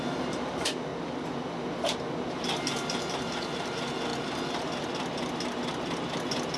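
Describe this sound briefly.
Industrial shoe stitching machine sewing the midsole of a penny loafer to the upper.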